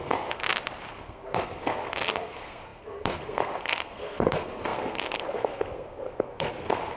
Casa do Castelo, Colmeosa - Countryside NYE fireworks from a distance
Recorded in the woods of a secluded house not far from Santa Comba Dão. Fireworks celebrating the beginning of 2020 are heard from a distance in an otherwise quiet place. This was recorded a few minutes after midnight with the internal XY mic of a Zoom H2n.